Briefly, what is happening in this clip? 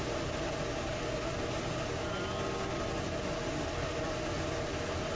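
Food trailer's kitchen machinery running with a steady hum and a low rumble.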